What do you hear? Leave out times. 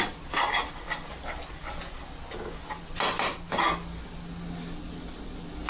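Metal spatula scraping and clinking against a nonstick wok as a shallot, garlic and sugar paste is stirred to melt the sugar, with a faint sizzle. There are bursts of several quick scrapes.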